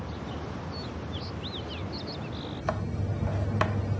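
Several birds chirping briefly over faint outdoor ambience. About three seconds in, this gives way to a quieter room with two sharp knocks about a second apart, a knife striking a cutting board as cucumbers are sliced.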